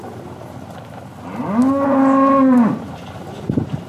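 A black baldy heifer mooing once, a call of about a second and a half that rises, holds, then falls away. A couple of sharp knocks follow near the end.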